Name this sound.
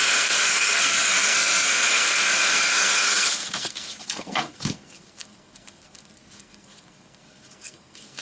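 heat gun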